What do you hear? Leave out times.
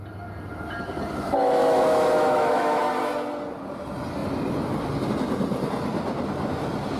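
Eastbound BNSF intermodal train approaching and passing.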